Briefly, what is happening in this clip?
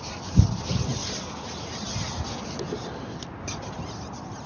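Long carbon fishing pole, a Browning Z9-2, being pulled back after a lost fish, its sections scraping and rubbing as they slide.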